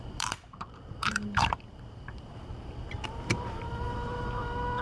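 Aluminium drink can's pull-tab being pried open with a toy-car can opener: a few sharp clicks and snaps as the tab cracks the lid open, the loudest about half a second and one and a half seconds in. A faint steady whine follows from about three seconds in.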